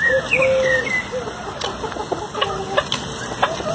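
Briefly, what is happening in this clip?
Chickens clucking as they feed: many short clucks scattered throughout.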